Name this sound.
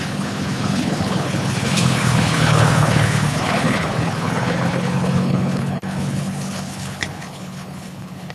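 vehicle engine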